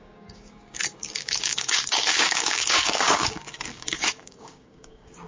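Foil wrapper of a trading-card pack being torn open and crinkled by hand, a dense crackling from about a second in that dies away after about four seconds.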